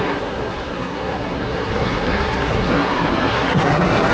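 Small waves washing onto a sandy beach, with wind buffeting the microphone that grows stronger about three and a half seconds in.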